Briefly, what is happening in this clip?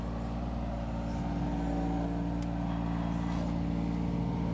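Kobelco mini excavator's diesel engine running steadily at working revs while the arm and bucket dig, with slight rises in load now and then.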